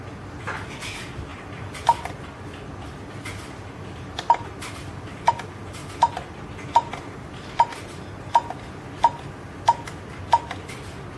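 INJES fingerprint access-control terminal beeping once for each key pressed as an ID number and password are typed in: about eleven short, identical beeps, spaced a little under a second apart, starting about one and a half seconds in.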